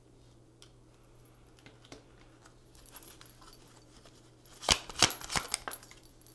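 Tarot cards being handled and shuffled by hand: light scattered clicks, then a burst of sharp card snaps about five seconds in, over a low steady hum.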